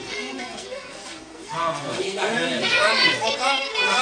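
A crowd of schoolchildren's voices in a large room, many talking at once, growing louder about two seconds in.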